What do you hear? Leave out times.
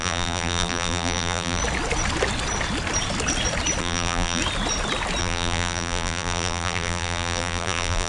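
Stream water trickling steadily.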